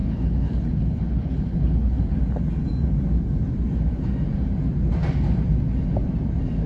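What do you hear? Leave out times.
A passenger train coach running along the track, heard from inside the car: a steady low rumble of wheels on rail.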